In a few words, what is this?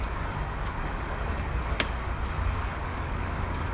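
door lock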